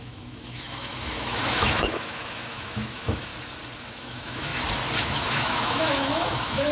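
Onion-and-spice curry masala sizzling in hot oil in a pan as water is poured in and stirred with a spatula. The sizzle swells about a second in and again from about halfway, with a short knock near two seconds.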